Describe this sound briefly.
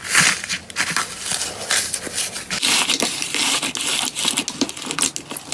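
Hands squeezing and pressing slime, with many sharp pops and crackles as trapped air bubbles burst.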